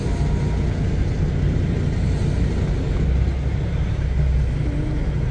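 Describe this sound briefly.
Semi-truck's diesel engine running steadily, heard inside the cab as a low, even rumble.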